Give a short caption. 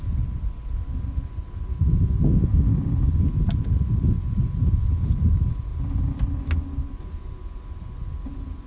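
Gloved hands handling and wiping greasy winch parts on a plastic-covered work surface: rubbing and rustling with the odd sharp click of metal parts.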